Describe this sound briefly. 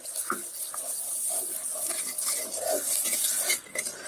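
Spatula stirring a thick spice paste as it fries in oil in a non-stick pot, with a soft sizzle and scraping.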